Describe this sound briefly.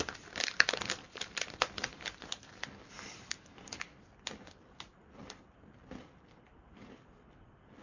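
Crinkling snack packet being handled and rummaged.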